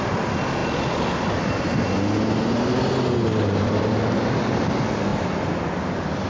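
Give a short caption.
Heavy lorries and other traffic passing at a roundabout: diesel engines running and tyres on the road, a continuous traffic noise. In the later part one engine's pitch rises and falls as it changes speed.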